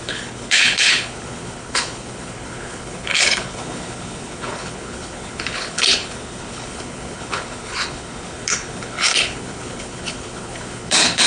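Short metal knocks and clinks at irregular spacing as Ford 3G alternator parts are fitted together and lined up, with a quick run of louder knocks near the end.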